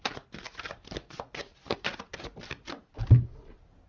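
Tarot cards shuffled by hand: a quick, even run of card snaps, about six a second, then a single loud low thump a little over three seconds in.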